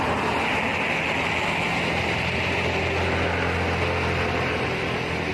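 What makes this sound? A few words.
vehicle engine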